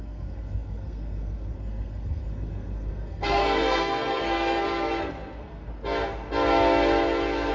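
Diesel freight locomotive's multi-tone air horn sounding over a steady low rumble: a long blast, a short one and another long one. The long-short-long ending of the grade-crossing signal, from a CN train still out of sight on its approach.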